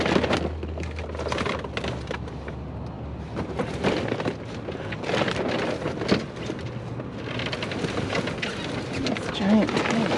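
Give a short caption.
Plastic bags and packaging rustling and crackling in irregular bursts as trash is shifted around by hand in a dumpster, with small knocks.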